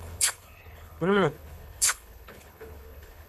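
A domestic cat meowing once, a short call that rises and falls in pitch about halfway through, with a sharp click shortly before it and another shortly after.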